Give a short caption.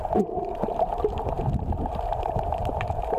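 Underwater sound from a camera held below the surface.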